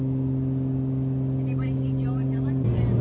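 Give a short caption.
Steady droning hum of a small aircraft's engines, heard from inside the cabin in flight.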